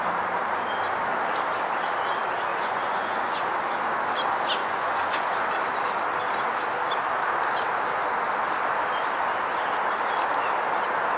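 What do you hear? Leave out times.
A steady rushing background noise with many brief, faint high chirps from small songbirds scattered through it.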